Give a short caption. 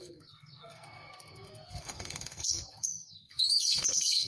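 Lovebirds calling.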